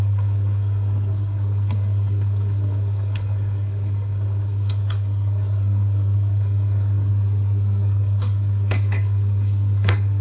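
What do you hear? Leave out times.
A loud, steady low electrical hum, with a few light clinks of chopsticks against a steel pot.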